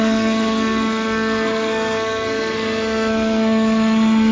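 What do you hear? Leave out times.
Hydraulic power unit of a metal scrap baler running: an electric motor and pump giving a steady hum-whine, with a strong low tone and a row of higher tones above it.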